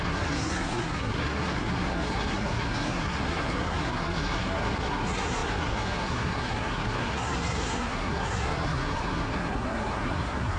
caged birds, train passing ... heavy traffic soundscape
Trieste, Italy